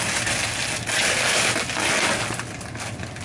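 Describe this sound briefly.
Plastic mailer bag crinkling as it is handled and opened by hand, in two main spells of rustling.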